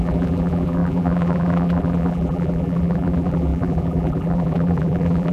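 Delta IV Heavy rocket's three RS-68A engines heard from miles away, a loud, steady low rumble with a few faint crackles.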